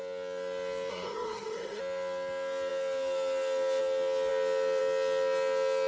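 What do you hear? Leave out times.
Federal Signal Thunderbolt 1003 outdoor warning siren sounding a steady alert tone, a two-note chord from its 5/6-ported rotor.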